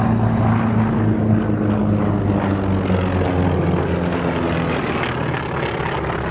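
A propeller aircraft droning overhead: a steady low engine hum whose pitch drifts slightly lower partway through.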